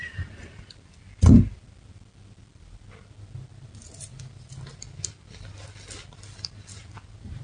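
One sharp click a little under one and a half seconds in, then a few faint ticks, from handling small pearls and a metal head pin while making jewellery; otherwise near silence.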